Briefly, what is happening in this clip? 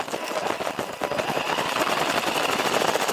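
Onboard sound of a WLToys 144001 1:14-scale RC buggy driving over gravel and dirt: a dense rattling crunch of grit and stones against the chassis and wheels, with a high whine from the motor and gears coming and going.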